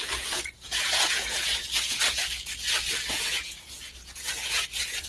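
Soft white packing wrap rustling and crinkling as gloved hands unwrap it, in irregular scrunches.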